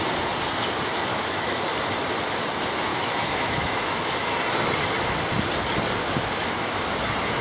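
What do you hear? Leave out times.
A convoy of rail-converted golf carts approaching along the track, their wheels clicking and rumbling on the rails.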